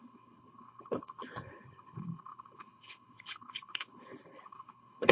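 Scattered light clicks and taps of small objects being handled at a hobby painting desk, with a short, louder voiced sound near the end.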